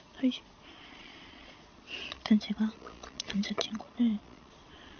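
Soft murmured or whispered speech in short, low syllables, with faint clicks in between.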